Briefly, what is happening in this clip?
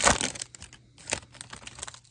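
Foil wrapper of a Topps Chrome baseball card pack being torn open and crinkled by hand.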